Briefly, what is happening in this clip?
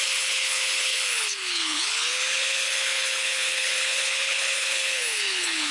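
Electric grinder running against a metal knockout disc from an electrical box, grinding it down to fit.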